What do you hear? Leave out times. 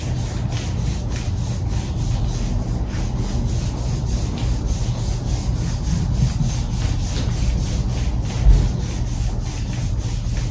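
RumbleRoller massage stick's knobbed balls rolled quickly back and forth over a thigh through denim jeans.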